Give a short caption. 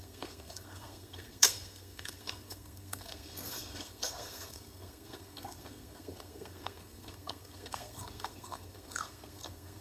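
Close-miked biting and chewing of crispy fried chicken: the breading crunches and crackles in many small clicks.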